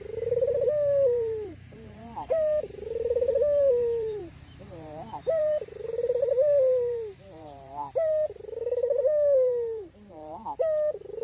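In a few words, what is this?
dove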